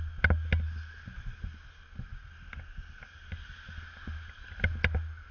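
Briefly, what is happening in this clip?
RC buggies racing on a dirt track: a steady high whine over a low rumble.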